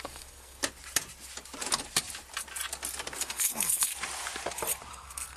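Police officer getting out of a patrol car with the body camera worn on his chest: the car door opens, a series of sharp clicks and knocks sounds, and clothing and duty gear rustle right against the microphone.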